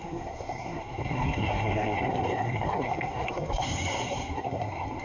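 Scuba diver breathing through a regulator underwater: a bubbly rush of exhaled air, then a short hissing inhale about four seconds in.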